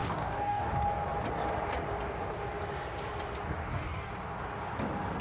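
Steady low mechanical rumble with a thin, faint steady whine over it, and a few light clicks.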